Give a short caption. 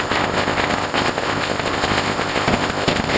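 Wind noise on a helmet-mounted camera's microphone while riding a BMW R1200RT motorcycle, with the bike's running mixed in.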